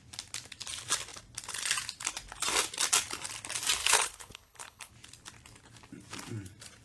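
A 2021 Panini Prizm UFC hobby pack's foil wrapper being torn open and crinkled by hand, crackling loudest from about one to four seconds in before dying away.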